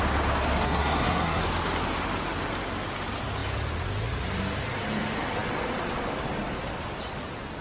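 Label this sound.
car engine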